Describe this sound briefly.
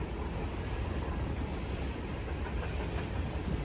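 Freight cars of a BNSF mixed freight train (tank cars, covered hoppers and boxcars) rolling past: steel wheels clicking over the rail joints over a steady low rumble.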